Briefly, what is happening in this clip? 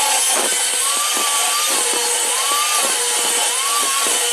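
Table saw ripping the tongue off a red oak flooring board, the blade cutting with a steady noise and the motor's hum sagging and recovering under the load.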